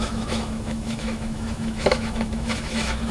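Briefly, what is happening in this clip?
Light rustling and scraping as fingers handle and pull the fabric covering on a balsa frame, over a steady electrical hum.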